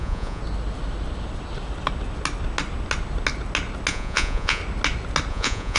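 A wooden baton striking the spine of a Mora Clipper knife, driving the blade down into a branch to split it. The knocks come in an even run of about a dozen sharp blows, roughly three a second, starting about one and a half seconds in.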